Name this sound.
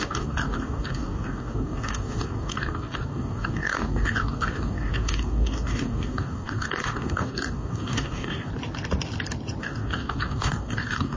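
cat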